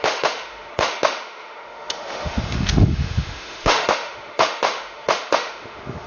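Sig Sauer P226 9mm pistol fired in six fast pairs of shots: three pairs, a pause of about two and a half seconds for a magazine change with faint clicks, then three more pairs.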